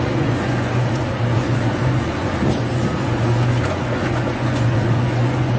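Steady low machine hum with an even hiss from running café equipment. Faint soft scrapes come from a spatula spooning thick mango smoothie out of a blender jar into a cup.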